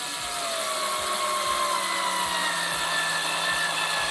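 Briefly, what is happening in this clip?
Small cordless electric screwdriver driving a mounting screw into a wall plate.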